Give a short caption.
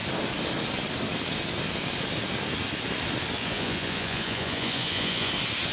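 Gas burner on a double-chuck glass-blowing lathe, its flame hissing steadily as it heats a rotating glass tube.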